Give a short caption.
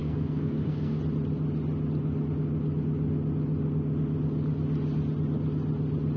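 A boat's engine running at an even, steady drone, a low hum that holds the same pitch throughout while the boat moves across open water.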